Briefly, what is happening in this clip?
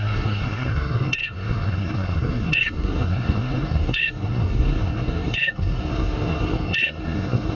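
Beltronics Vector 955 radar detector sounding an alert.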